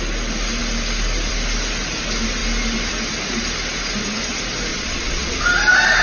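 A steady hiss, with a whining tone rising in near the end and holding.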